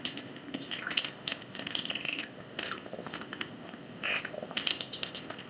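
Pool water lapping and splashing around bodies moved slowly through it, with scattered wet clicks and drips that cluster near the end.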